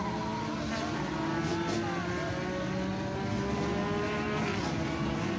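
Drag-racing car's engine running loud and steady, with tyre squeal.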